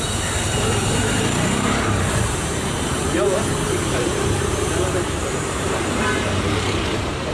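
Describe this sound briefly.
Street traffic noise running steadily under indistinct chatter from a crowd of people.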